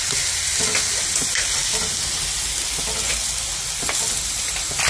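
Porterhouse steak sizzling steadily on a gas grill's grate, with a few small pops of fat. Near the end, aluminium foil crinkles.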